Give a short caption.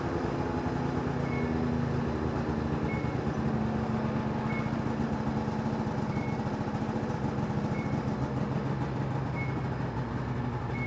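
Ski-Doo snowmobile engine running steadily at idle just after being started.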